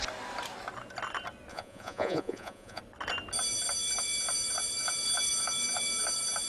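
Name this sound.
clock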